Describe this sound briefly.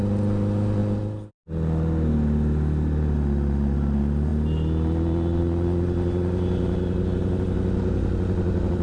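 Honda CBR Fireblade's inline-four engine running under way, its pitch rising and falling as the throttle is opened and closed.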